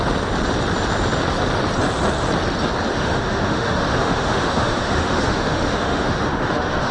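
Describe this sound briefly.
Steady rush of airflow over an onboard camera riding on a flying RC glider.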